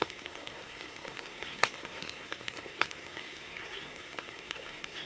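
Food frying in a pan: a steady sizzling hiss with scattered sharp pops and crackles, the loudest about two seconds in.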